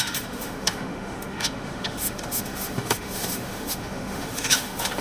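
Scattered small clicks and rustles from handling a lip gloss tube and its applicator, over the steady low hum inside a car.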